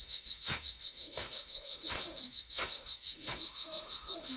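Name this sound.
hoe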